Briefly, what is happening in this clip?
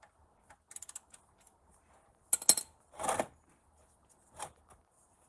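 Hand tools clicking and knocking on metal during work on a car engine, in irregular single strikes.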